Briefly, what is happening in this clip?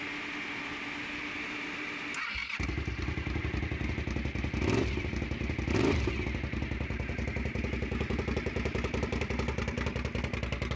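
2003 Suzuki TL1000R's V-twin engine being started.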